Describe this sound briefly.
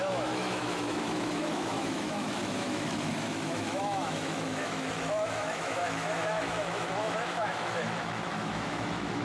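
A pack of racing go-karts' small single-cylinder engines buzzing together as the field laps the track, their pitches rising and falling as the karts go through the turns.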